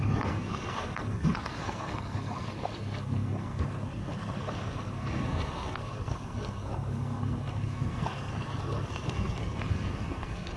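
Electric trolling motor on a fishing kayak running steadily under way, a low even hum over the wash of water along the hull, with some wind on the microphone. A few light knocks come about one to one and a half seconds in.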